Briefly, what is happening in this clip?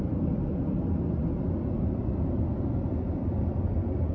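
Steady low rumble of engine and airflow noise inside the cabin of an Airbus A350-900 with Rolls-Royce Trent XWB engines, first in the climb just after takeoff.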